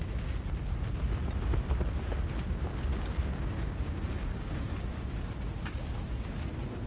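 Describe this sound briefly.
Large fire burning with a steady low rushing rumble and scattered crackles.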